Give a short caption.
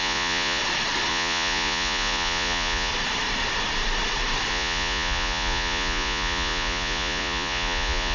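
A steady rushing noise that holds even, with small flutters in level and a low rumble underneath.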